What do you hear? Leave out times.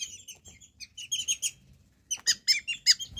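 Wattled starlings calling in a flock: short bursts of high, squeaky chattering calls broken by gaps.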